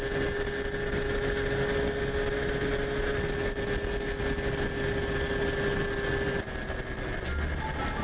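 Yamaha SS110 motorcycle engine running at a steady highway cruise, heard from the rider's seat over heavy wind rush on the microphone. The steady engine tone drops away about two-thirds of the way in as the note changes.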